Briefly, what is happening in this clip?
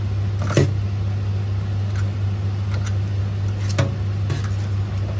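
Steady low machine hum, with a handful of sharp clicks and knocks from crabs and kitchen scissors being handled on a stone countertop.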